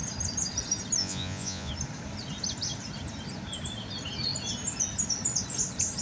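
Small birds chirping: many short, quick, high notes from more than one bird, getting busier in the second half, over a faint low rumble.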